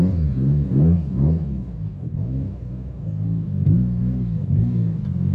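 Mitsubishi Lancer Evolution VIII's turbocharged 4G63 inline-four heard from inside the cabin, pulling away at light throttle, its pitch rising and falling in short swells as the revs change, steadier for a moment in the middle.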